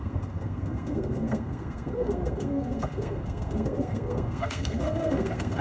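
Several racing pigeons cooing together, their soft overlapping coos carrying on steadily, with a couple of faint clicks near the end.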